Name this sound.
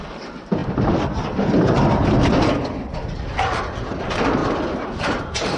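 livestock trailer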